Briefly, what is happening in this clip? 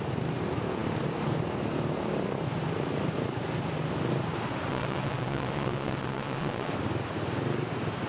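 Rushing stream water mixed with small step-through motorcycle engines running and revving as the bikes ford the shallow river, with the engine hum swelling and fading.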